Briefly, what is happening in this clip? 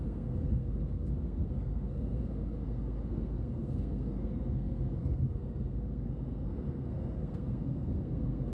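A car travelling at highway speed: a steady low rumble of road, tyre and engine noise, with a faint steady hum running through it.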